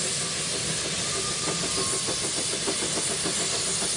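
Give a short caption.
Narrow gauge steam locomotive.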